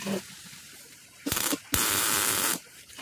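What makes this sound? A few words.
welder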